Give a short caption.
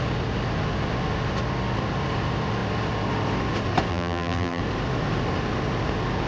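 Liebert computer-room air conditioning unit running.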